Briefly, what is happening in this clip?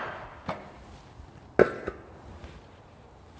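Scattered clicks and knocks of tools and small metal parts being handled on a workbench, with a faint low hum underneath.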